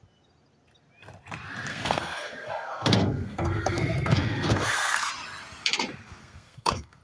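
Skateboard wheels rolling on a sheet-metal ramp, loudest about two and a half to four and a half seconds in, with sharp clacks of the board and a few separate knocks near the end.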